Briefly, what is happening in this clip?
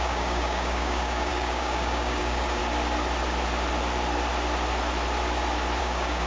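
Steady hiss with a low hum and a faint steady tone underneath, unchanging throughout.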